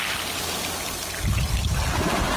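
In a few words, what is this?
sea waves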